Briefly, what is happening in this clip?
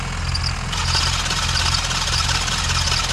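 The starter cranking the water-filled engine of a Chevy Aveo for a long stretch without it catching, a loud, steady, even pulse. The engine has water in place of its oil and will no longer fire.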